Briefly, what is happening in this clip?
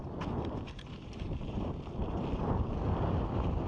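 Wind buffeting a chest-mounted camera's microphone as a mountain bike rolls down a loose dirt trail, with tyre noise and scattered clicks and rattles from the bike.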